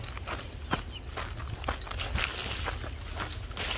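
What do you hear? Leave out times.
Wind rumbling on the microphone, with scattered footsteps and clicks of movement through scrub.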